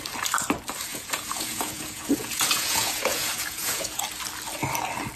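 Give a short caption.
A man biting into and chewing a buffalo chicken wing: faint wet chewing with scattered small clicks and crackles.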